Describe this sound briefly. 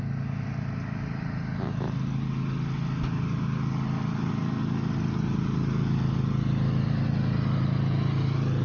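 A motor vehicle engine running steadily at a low idle.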